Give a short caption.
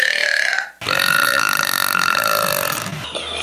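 A woman burping over and over: more than a dozen burps, some short and some long and drawn out, with brief pauses between them.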